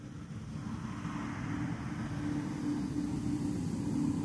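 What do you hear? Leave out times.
Road traffic with a steady low hum.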